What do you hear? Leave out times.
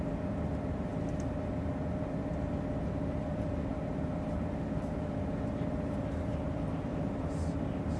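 Volvo Citybus double-decker running at a steady pace, heard from inside the passenger saloon: a low engine drone with a steady whine above it.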